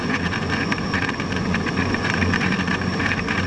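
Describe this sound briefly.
Steady jet engine and airflow noise heard from inside a military jet's cockpit in flight, with a constant high whine over the rush.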